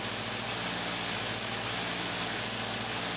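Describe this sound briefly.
Electric arc welding on a tractor roller.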